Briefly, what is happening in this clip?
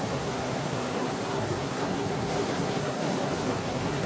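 Boat under way on a river: a steady, loud rush of churning wake water and wind.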